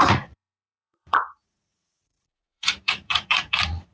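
Wooden toy play-food pieces and a wooden toy knife knocking on a small wooden cutting board: a cluster of clacks at the start, a single short knock about a second in, then a quick run of about five light taps near the end as the knife is set to a toy cucumber.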